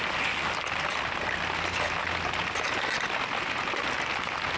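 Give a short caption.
Rain pattering steadily on the hot tent's fabric.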